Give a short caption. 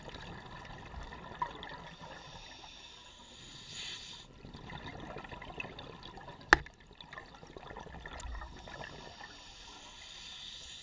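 Scuba diver's breathing heard underwater.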